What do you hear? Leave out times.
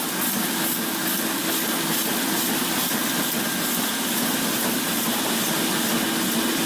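1973 Heidelberg SORDZ two-colour sheet-fed offset press running: a steady, fast mechanical clatter of its rollers and sheet-feed mechanism over a constant hum.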